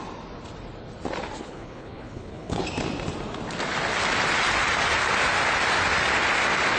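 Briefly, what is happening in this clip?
A tennis rally.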